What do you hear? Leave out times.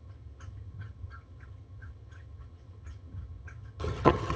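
A cat crunching dry kibble from its bowl.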